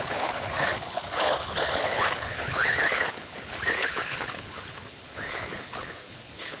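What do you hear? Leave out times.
RLAARLO 1/14 scale brushless 4WD RC buggy being driven hard on a dirt path: its brushless motor whines, rising and falling in pitch with repeated bursts of throttle, over the scrabble of its tyres on loose dirt.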